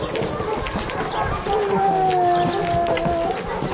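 Footsteps of several people walking on a concrete road, with a long drawn-out call starting a little before halfway and held for nearly two seconds, its pitch sinking slightly at the end.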